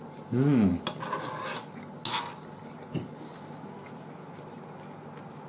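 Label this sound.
cutlery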